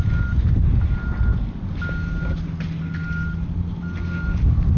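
Vehicle reversing alarm beeping about once a second, each beep a single steady tone about half a second long, over a low rumble.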